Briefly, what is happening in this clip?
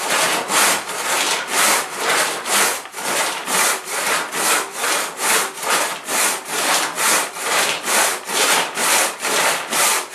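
Hand rip saw ripping along the grain of a dense 6 cm thick block of jala, a West African mahogany-type hardwood.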